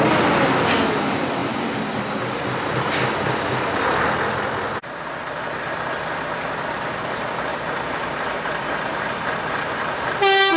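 Scania 143 V8 truck engines running as the trucks roll by slowly in convoy, the engine note bending as the first truck passes. Near the end a loud truck air horn sounds, stepping down from one note to a lower one.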